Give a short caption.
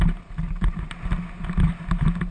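Mountain bike clattering and rattling over a rough, rocky stone-slab trail, with dense irregular knocks over a constant low rumble, heard through a helmet-mounted GoPro Hero 2.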